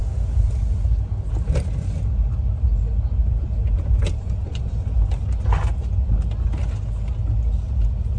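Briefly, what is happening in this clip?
Jeep Wrangler JL Rubicon on 37-inch tyres driving over a snowy off-road track, heard from inside the cab: a steady low rumble of engine and tyres, with scattered knocks and thumps.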